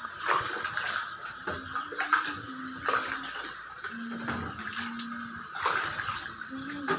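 Firewood crackling in a wood-fired stove, with sharp pops over a steady hiss, heating a pot of water.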